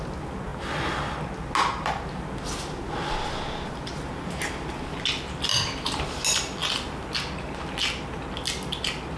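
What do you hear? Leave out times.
Metal spoon and chopsticks clicking irregularly against a ceramic bowl and a plastic container lid while someone eats soup.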